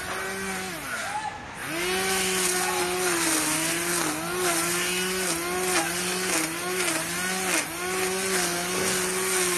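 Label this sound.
motor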